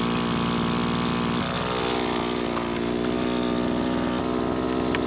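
Backpack brush cutter's small engine running steadily, with a slight change in its note about one and a half seconds in.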